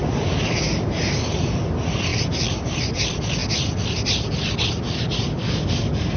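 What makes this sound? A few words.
sand scratching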